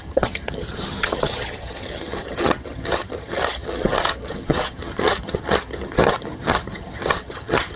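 Crunching of powdery ice coated in matcha green tea powder, bitten off a spoon and chewed close to a clip-on microphone: a quick, irregular run of sharp crackles and crunches.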